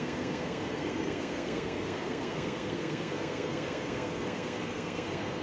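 Steady din of an underground metro platform, with a South Island Line S-Train standing at it, doors open.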